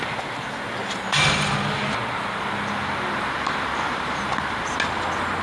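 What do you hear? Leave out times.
Tennis ball pops: a few sharp, separate hits of the ball on racket strings and the hard court.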